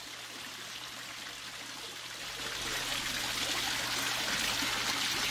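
Water splashing and trickling steadily down an artificial garden waterfall into its pool, growing louder about halfway through.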